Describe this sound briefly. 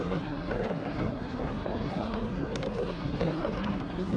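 City street ambience: traffic running on the road and background voices of people on the sidewalk.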